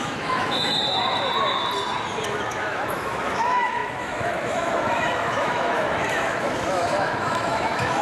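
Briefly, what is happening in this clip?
Basketball game sounds in a large echoing hall: overlapping voices of players and spectators with basketballs bouncing on the hardwood court.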